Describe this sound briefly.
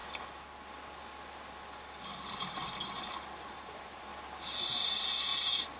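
Scuba diver breathing underwater through a regulator.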